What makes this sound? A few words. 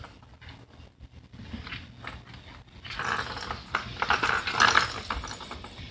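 cat toy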